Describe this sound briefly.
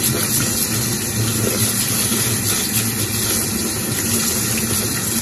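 Kitchen faucet running into the sink as potatoes are scrubbed under it in a colander.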